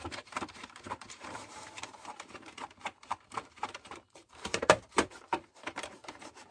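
Rapid, irregular clicks and taps of fingers handling the plastic shell and auto-darkening filter cartridge of a welding helmet, with a few louder knocks about five seconds in.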